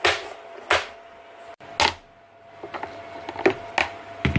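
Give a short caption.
A Bosch demolition hammer's plastic housing being handled and set down on a workbench: a string of sharp knocks and clunks.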